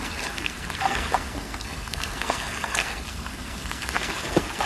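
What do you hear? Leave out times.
Trumpeter swans feeding in open water, splashing and dabbling, with soft honking calls now and then.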